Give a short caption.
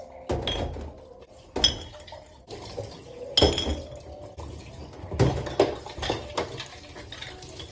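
Washed glass jars and their metal lids being set down on a stainless-steel draining tray, giving irregular clinks and knocks of glass on metal, a dozen or so over the stretch.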